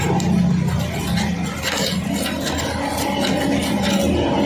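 Combination spanner working a bolt on a Mahindra 265 DI tractor's sheet-metal panel: light metallic clicks and scraping as the wrench is turned and refitted, over a low steady hum.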